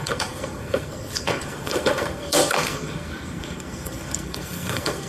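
A few scattered clicks and light knocks of a clear plastic food container and a woven tray being handled on a table. The loudest is a quick pair about two and a half seconds in.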